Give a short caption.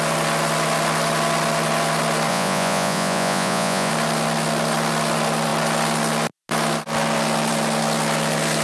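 RAF 2000 gyroplane's pusher engine and propeller running steadily in flight, heard from the cockpit.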